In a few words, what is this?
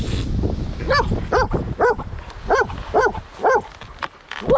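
dog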